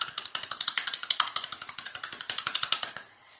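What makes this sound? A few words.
massage slaps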